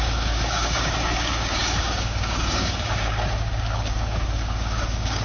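Concrete pump truck's diesel engine running steadily as concrete is pumped through the hose into footing forms.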